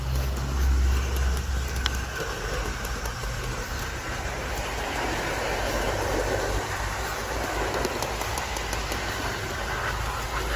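O gauge model Class 20 diesel locomotive hauling oil tank wagons along garden track, with a steady mechanical rolling noise of wheels on rail. It has no sound decoder, so this is the model's own running noise, not a recorded engine sound. A low rumble is strongest at the start and near the end, and there is one short sharp tick about two seconds in.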